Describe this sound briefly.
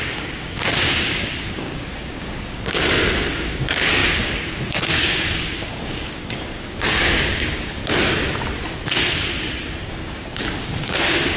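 Drill boots stamping in unison on a hard gym floor.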